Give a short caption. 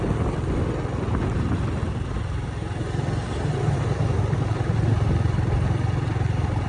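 Steady low rumble of road and wind noise from a slowly moving vehicle.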